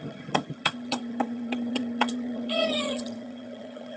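Blue glitter slime being stretched and lifted, giving sharp little clicks and pops over the first two seconds, over a steady low hum. About three seconds in, a short cat meow, falling in pitch.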